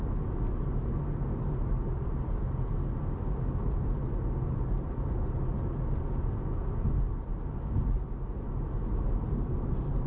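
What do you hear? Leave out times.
Steady tyre and road noise heard inside the cabin of a Tesla electric car cruising at expressway speed on a wet road.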